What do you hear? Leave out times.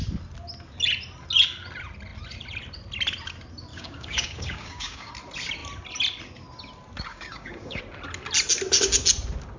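A flock of budgerigars chirping and chattering, a steady run of short, high, irregular calls from many birds at once, with occasional low thumps.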